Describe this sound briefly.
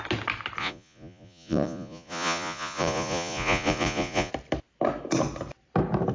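Muscovado sugar poured from a plastic pouch into a glass jar: a steady crackle of grains running into the glass with the pouch crinkling. A few light clicks of a jar lid and plastic scoop come first.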